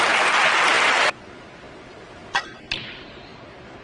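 Audience applause that cuts off abruptly about a second in. Then two sharp clicks of snooker balls a fraction of a second apart: the cue striking the cue ball, then the cue ball hitting another ball.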